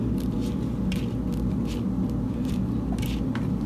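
Light, irregular clicks and taps of plastic Lego parts as a Lego toy vehicle is handled on a tabletop and its winch wheel is turned to reel in a string. A faint steady low hum lies under them.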